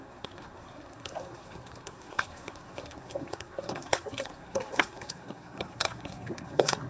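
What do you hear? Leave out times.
Water plopping and dripping at irregular intervals over a faint steady trickle.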